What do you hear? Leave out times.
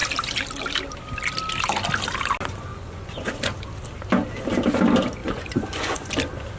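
Fish roe being washed by hand in a steel bowl of water: irregular splashing and trickling as the roe is squeezed and lifted out, with drips and small clicks.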